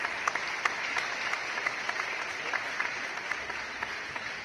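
Audience applauding, individual claps standing out in the steady clapping, which slowly dies down near the end.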